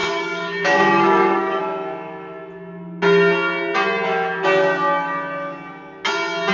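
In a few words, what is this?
church bells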